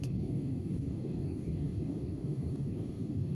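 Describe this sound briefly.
Cabin noise of a jet airliner in flight: a steady low rumble of engines and rushing air that does not change.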